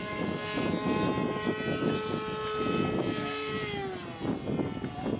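Radio-controlled Cap 580 aerobatic model airplane in flight, its motor and propeller giving a steady drone whose pitch drops about three and a half seconds in.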